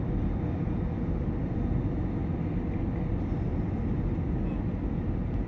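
Steady low rumble of an airliner cabin in flight, the engines and airflow running evenly with a faint steady hum above the roar.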